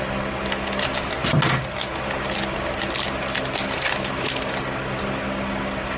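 Scissors snipping through the foil wrapper of a Magic: The Gathering set booster pack about one and a half seconds in. The wrapper then crinkles in a run of small crackles as the cards are drawn out, over a steady low hum.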